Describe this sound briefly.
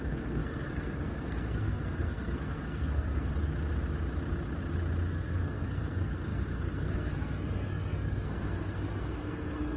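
Diesel engine of an ACE pick-and-carry crane running steadily at a constant speed.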